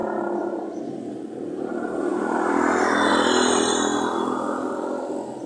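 A vehicle passing along the street, its sound swelling and then fading away; it is loudest about halfway through.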